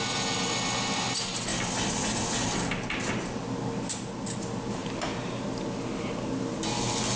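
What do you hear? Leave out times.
Claw machine in play: a steady machine hum with frequent metallic clicks and clanks from the claw and its controls.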